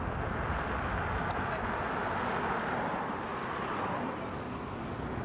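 Jet airliner's engine noise heard from the ground as it climbs away after takeoff: a steady rushing sound that eases off a little near the end.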